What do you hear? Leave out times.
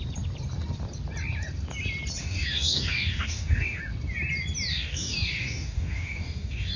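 Dawn chorus: many birds chirping and trilling at once.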